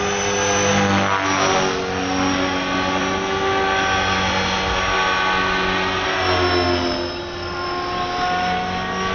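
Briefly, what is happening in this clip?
Align T-Rex 450 Pro V2 electric RC helicopter in flight, its main rotor spinning at about 3100 rpm: a steady whine of rotor and motor tones.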